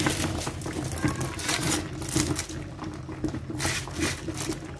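Water poured into a metal pot over foil-wrapped parcels, pattering and splashing on the aluminium foil with irregular crinkling and clicking.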